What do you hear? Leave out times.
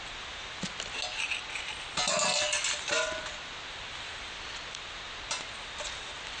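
A tent stake being driven into the ground with a mallet.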